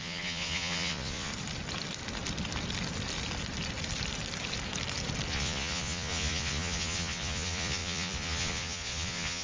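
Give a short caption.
Fish fingers and eggs sizzling in a frying pan over a wood-burning twig stove, a dense, steady crackle.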